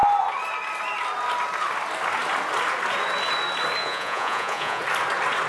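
A club audience applauding steadily, with whoops of cheering in the first two seconds and a long high whistle about three seconds in.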